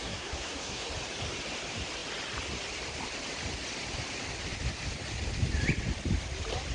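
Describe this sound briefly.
Wind buffeting the camera microphone.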